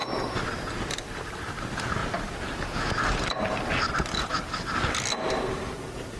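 Socket ratchet wrench clicking and metal scraping as a bolt is tightened down into a tractor floorboard and the part is straightened, over steady low background noise.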